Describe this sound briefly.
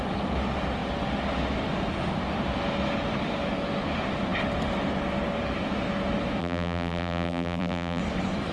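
Freight train of gondola wagons rolling away: a steady rumble of wheels on rails under the steady drone of the ChME3 diesel shunting locomotive hauling it, growing slightly fainter.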